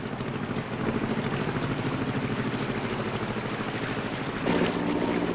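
Yacht engine running steadily with a fast, even beat as the boat motors along. About three-quarters of the way through, a louder engine sound with a different pitch takes over.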